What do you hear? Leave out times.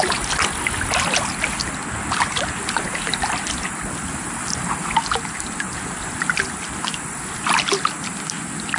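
Kayak being paddled on calm water: the paddle dips and drips, with small irregular splashes and knocks.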